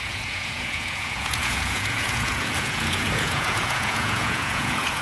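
Garden-railway model wagons rolling along the track, a steady rushing rattle of small wheels on rail. It grows louder from about one and a half seconds in as the wagons pass close, then fades near the end as the train draws away.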